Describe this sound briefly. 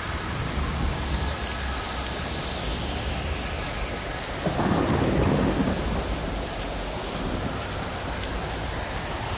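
Thunderstorm.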